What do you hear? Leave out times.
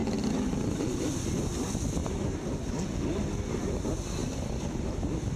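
Freestyle jet ski with a stock Kawasaki engine, fitted with a 'B' pipe and mag pump, running hard as it carves and spins through its own spray, with water splashing and wind buffeting the microphone.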